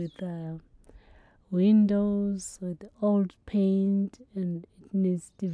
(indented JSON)
{
  "title": "Lupane, Zimbabwe - “I like to develop something from nothing…”",
  "date": "2013-10-26 12:30:00",
  "description": "We are sitting with Thembi in the shade of her new home, while a merciless midday-sun is burning over the quiet Lupane bush-land… our brief recording is a follow up on a longer interview, we recorded almost exactly a year ago, 29 Oct 2012, when Thembi was still based at Amakhosi Cultural Centre. “I like to develop something from nothing…” she tells us looking at her present homestead and the work she imagines to do here. She wants to continue sharing her skills and knowledge of the African dances with the women and children in this rural district of Zimbabwe, beginning with the pupils in local Primary Schools. Her aim is to set up a cultural centre here in the bush of Lupane…",
  "latitude": "-18.90",
  "longitude": "27.73",
  "timezone": "Africa/Harare"
}